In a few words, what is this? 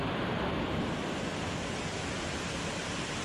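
waterfall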